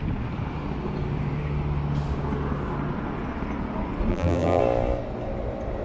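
Road traffic running steadily, with a louder pitched sound about four and a half seconds in.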